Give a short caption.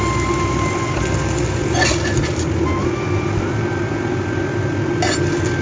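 Potato chunks sizzling in a stainless steel frying pan, with a metal spatula scraping and clicking against the pan as they are scooped out.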